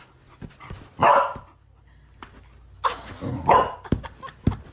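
Several short, loud animal calls: one about half a second in, two close together around two and a half to three and a half seconds in, and one near the end, with a couple of sharp knocks between them.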